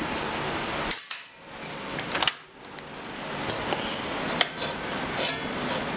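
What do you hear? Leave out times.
Irregular sharp metal knocks and taps as the Incra fence rails are worked and adjusted on a Ridgid R4512 table saw, a dozen or so strikes spread unevenly over a steady background noise.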